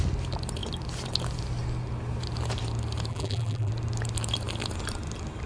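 A man gulping water from a glass bottle: repeated swallows and small wet mouth clicks, over a low steady hum that fades a little over halfway through.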